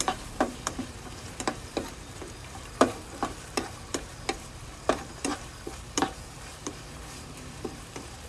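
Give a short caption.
Food frying in a nonstick wok while a spatula stirs it.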